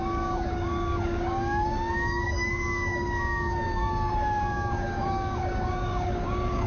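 Siren wailing: a slow tone that falls, rises to a peak about three seconds in, then slowly falls again. It is layered with a quicker repeating siren pattern about twice a second and a steady hum, over low road noise.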